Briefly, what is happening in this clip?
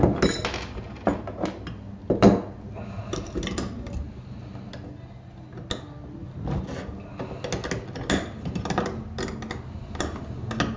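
Metal nuts, bolts and a small wrench clicking and clinking as an HHO dry cell is unbolted by hand.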